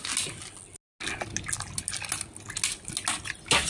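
Metal slotted spoon scooping blanched loaches out of hot water in a wok: water dripping and splashing, with sharp clicks of the spoon against the pan. The sound cuts out briefly about a second in.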